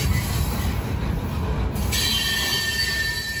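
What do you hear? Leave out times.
Freight cars rolling past close by, a steady heavy rumble of steel wheels on rail with several shrill bursts of wheel squeal over the first two-thirds.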